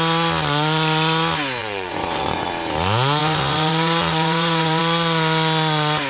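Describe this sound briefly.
Two-stroke chainsaw cutting into a thick wooden slab.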